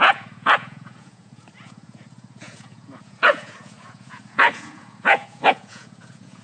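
Siberian husky barking in short sharp barks: three quick barks at the start, then four more spaced out from about three and a half seconds in.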